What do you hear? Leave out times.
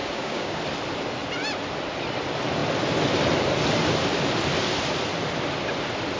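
Ocean waves washing steadily onto a rocky shore.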